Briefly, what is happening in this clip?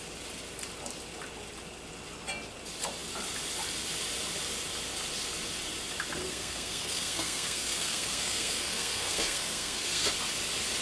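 Wire whisk stirring a cheese sauce in an enameled cast-iron pot.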